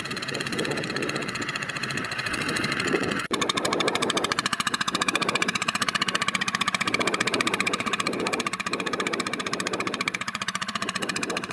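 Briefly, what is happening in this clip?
Single-cylinder diesel engine of a two-wheel walking tractor running steadily under load as it churns through sticky mud, with a rapid knocking beat.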